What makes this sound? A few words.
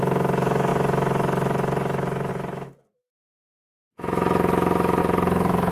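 vibrator machine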